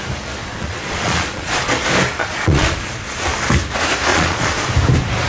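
Knocks and rustling as heavy chair parts and their packaging are shifted about by hand, with the loudest thump about two and a half seconds in and a few more near the end.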